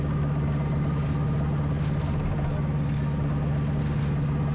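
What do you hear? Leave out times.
Two-wheel tractor's engine running steadily under load as its flail mulcher chews through dense blackberry brush.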